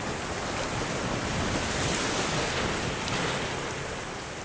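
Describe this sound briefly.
Sea waves breaking and washing over volcanic shore rocks.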